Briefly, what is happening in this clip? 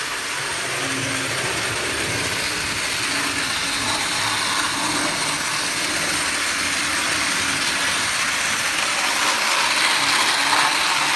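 HO-scale Model Power/Playart Shinkansen bullet train model running on the track: a steady whirring of its small motor and gears with the rattle of wheels on rail.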